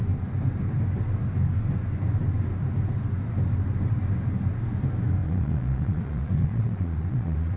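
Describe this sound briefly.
Steady low road rumble of a moving car, heard from inside its cabin.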